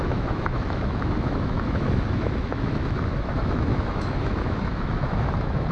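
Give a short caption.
Wind buffeting the microphone of a camera mounted on the outside of a moving car, over the rumble of tyres rolling on a gravel road. The noise is steady.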